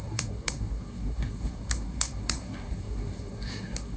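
Small glitter vial tapped and shaken to drop star-shaped glitter onto clear slime: a series of sharp, irregular clicks, a few a second, over a low steady hum.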